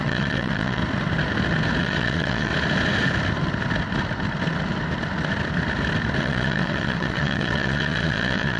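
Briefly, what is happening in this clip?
Flex-wing microlight trike's engine and propeller droning steadily in flight, with a rush of air.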